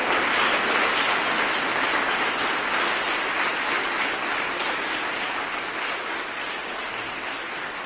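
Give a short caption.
Audience applauding.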